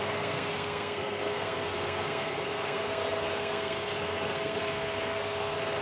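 Centre lathe running steadily during plain turning: a constant machine hum with two steady whining tones over it.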